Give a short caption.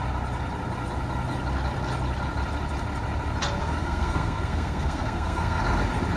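Mack dump truck's diesel engine idling steadily, parked.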